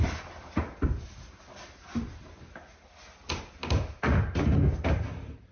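Irregular thumps and knocks of footsteps climbing bare OSB stair treads, mixed with the clatter of vinyl flooring planks knocking against the steps as they are carried up and set down. Near the end a fast run of light clicks begins.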